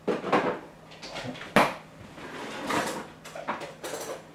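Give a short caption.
Kitchen clatter: a string of sharp knocks, clinks and rattles of things being handled.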